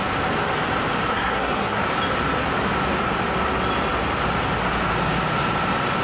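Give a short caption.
Steady street noise of traffic and heavy truck engines running, with a low rumble throughout.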